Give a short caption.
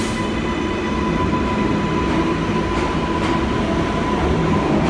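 R62A subway train rumbling at the station platform.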